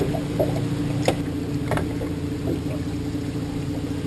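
A boat's motor humming steadily and low, with two faint knocks about a second apart in the middle.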